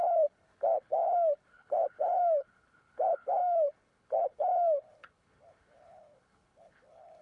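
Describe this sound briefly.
Spotted dove cooing in two long runs of rapid coo notes, each note dipping in pitch.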